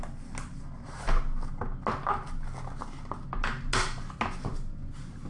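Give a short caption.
Hands handling and opening a cardboard box of trading cards: scattered knocks, taps and thunks of cardboard being moved and set down.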